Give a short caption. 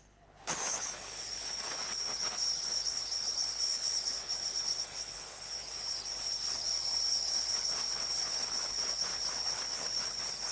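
Steam gun of a dry-cleaner's spotting table jetting steam onto stained fabric.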